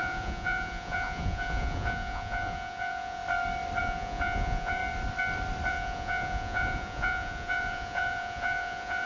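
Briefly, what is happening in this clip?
A train passing.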